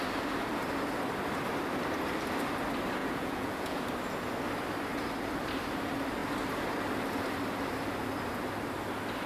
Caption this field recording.
inside an old swimming pool - wind (outside) SW 19 km/h, Cerro Sombrero was founded in 1958 as a residential and services centre for the national Petroleum Company (ENAP) in Tierra del Fuego.